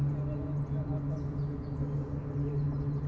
water tank vent 02, Istanbul
vent of an underground tank for the park water fountain
22 February 2010, 14:32